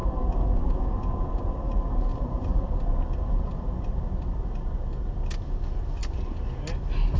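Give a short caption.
Car driving, heard from inside the cabin: a steady low engine and road rumble.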